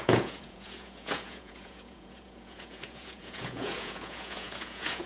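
Osprey Exos 48 nylon backpack being opened by hand: two sharp clicks, then soft rustling of fabric as the top drawcord is pulled loose.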